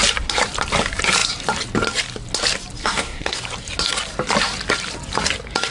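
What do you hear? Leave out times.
A metal spoon stirring chunks of raw pork and garlic in a stainless steel pot, with repeated irregular clinks and scrapes of metal on metal and soft squelches of the meat.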